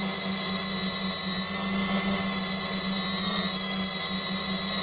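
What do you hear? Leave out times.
Quadcopter's electric motors and propellers running with a steady whine, picked up by the onboard camera, the pitch shifting slightly now and then as the throttle changes.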